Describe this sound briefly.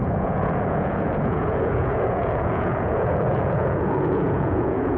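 Jet noise of a Swiss Air Force F/A-18C Hornet's twin General Electric F404 engines flying its display.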